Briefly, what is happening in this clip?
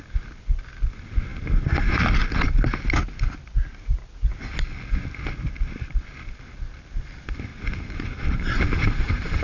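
Skis scraping and sliding on snow through turns, with sharp clicks and knocks.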